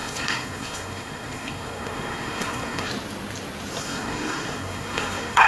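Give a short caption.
A person quietly chewing a bite of baked puff pastry. The chewing is faint throughout.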